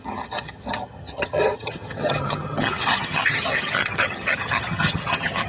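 Pit bull panting close by, with many light clicks and scuffs. There is a single low thump about four and a half seconds in.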